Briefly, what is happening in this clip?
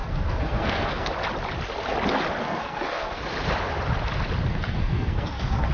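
Wind buffeting the microphone over water splashing and rushing along a sailing kayak's hull.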